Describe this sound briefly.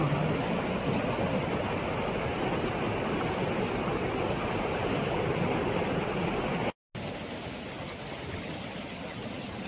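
Steady rush of flowing stream water, a full even noise with no rhythm.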